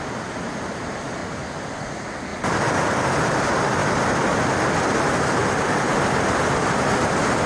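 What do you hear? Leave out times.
Steady rushing of a waterfall pouring over rock ledges into a pool.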